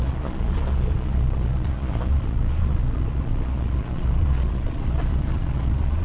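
Steady wind rumble on the microphone mixed with the wash of water along the hull of a sailboat sailing upwind in a good breeze, with a few faint ticks.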